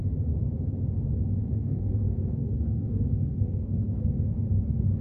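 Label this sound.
room tone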